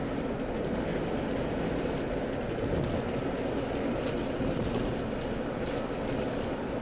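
Steady engine and tyre noise of a moving car, heard from inside the cabin, with two brief knocks about three and four and a half seconds in.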